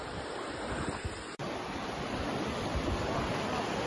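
Turbulent water churning and rushing out of the California Aqueduct gates, a steady rush with wind on the microphone. A brief dropout about one and a half seconds in.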